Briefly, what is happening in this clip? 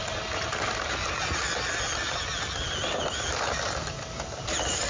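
The electric motor and gears of a 1/18-scale RC Toyota Land Cruiser whine, the pitch wavering as the throttle changes, as the truck crawls over dry leaves, dirt and twigs.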